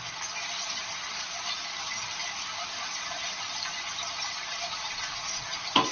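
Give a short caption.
Vegetables and spices sizzling steadily in oil in a stainless steel pot, with a wooden spoon stirring and knocking against the pot.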